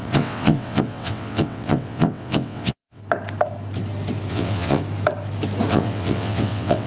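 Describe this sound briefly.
Wooden pestle pounding garlic cloves and red chilies in a wooden mortar.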